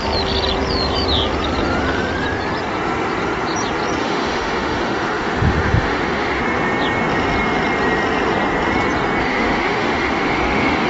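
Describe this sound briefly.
Boeing 737-400's CFM56 turbofan engines spooling up for takeoff.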